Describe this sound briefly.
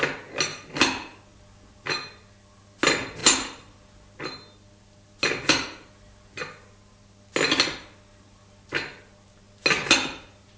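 Metal clinks of a spanner winding the return stroke setter on an Avdel 73200 installation tool, drawing the head piston forward.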